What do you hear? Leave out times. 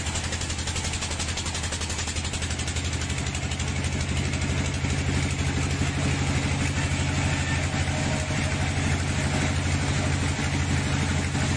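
Band sawmill running steadily with a deep, even hum, its blade sawing lengthwise through a bayur log.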